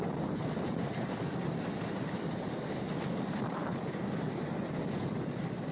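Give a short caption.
Wind rushing over the microphone mixed with the hiss of sliding fast over packed snow on a downhill snowboard run.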